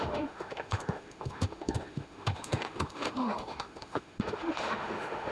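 Horse's hooves knocking on the trail at a walk, an irregular run of clip-clops, with a faint steady hiss coming in about two-thirds of the way through.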